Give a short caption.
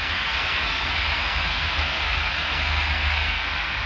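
Steady road traffic on a wet street: car tyres hissing on the wet asphalt as vehicles pass, with a low uneven rumble underneath.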